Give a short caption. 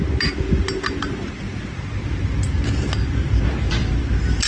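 Zippo lighter being handled: a scattering of sharp metallic clicks and clinks.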